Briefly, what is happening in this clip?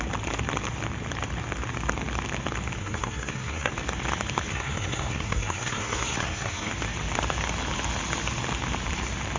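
Steady rain falling on a wet path and grass, an even hiss thick with the patter of individual drops.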